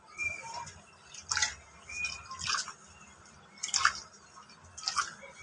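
A hand swishing and rubbing red lentils in a metal bowl of water to wash them: a run of short splashes and sloshes, about one a second.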